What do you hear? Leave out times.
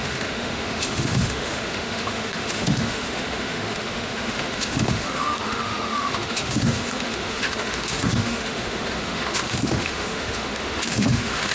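A car rolling slowly over juice cartons on asphalt.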